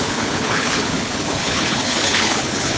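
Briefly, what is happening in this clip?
Water spraying hard from a hose onto a motor scooter being washed: a steady hiss of spray.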